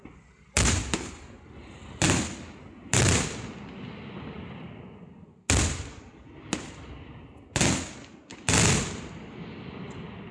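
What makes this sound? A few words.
fireworks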